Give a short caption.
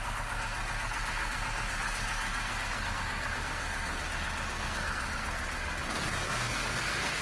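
A 2007 Kawasaki Vulcan 1600 Nomad's V-twin engine idling steadily.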